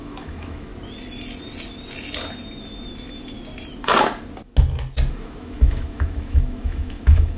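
A short squirt of activator solution from a plastic squeeze bottle, then a plastic spoon stirring thickening glitter slime in a plastic tray, with irregular sticky squelches and clicks.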